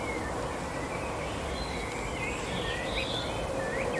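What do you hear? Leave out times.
Small songbirds twittering.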